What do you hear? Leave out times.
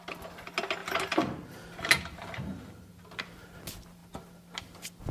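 A heavy trailer brake drum and hub assembly being worked onto a 15,000 lb axle spindle from a floor jack, making irregular metal clicks, clunks and scraping.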